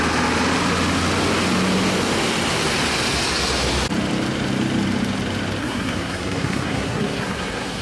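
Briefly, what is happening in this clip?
Traffic driving through steady rain on a wet street: engine noise and tyres hissing on the soaked road.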